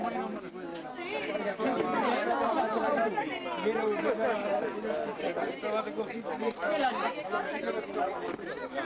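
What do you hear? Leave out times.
Many people talking over one another at once, a lively crowd chatter, with a few sharp clicks scattered through it.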